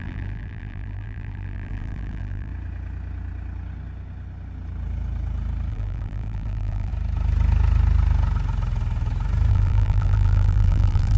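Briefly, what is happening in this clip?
Powertrac Euro 50 tractor's diesel engine running under load as it pulls a tine cultivator through the soil. The engine grows louder and softer several times as it works.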